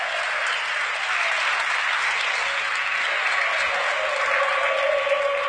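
Crowd applauding steadily as a player walks out to greet them, with a faint held tone sliding slightly lower underneath.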